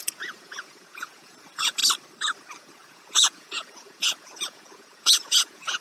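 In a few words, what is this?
stork chicks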